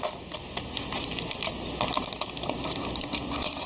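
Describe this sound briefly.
Clear plastic blister packaging crackling and clicking as small accessories are pried out of it by hand: an irregular string of sharp clicks and crinkles.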